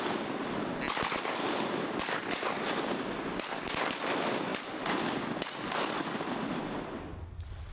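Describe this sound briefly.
A rapid, ragged volley of shotgun blasts, a dozen or more shots from several guns fired at a flock of ducks.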